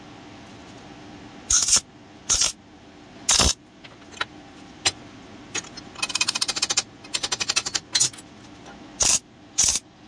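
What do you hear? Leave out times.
MIG welder tack-welding a steel end plate onto a bracket. It makes a string of short separate bursts, about seven of them.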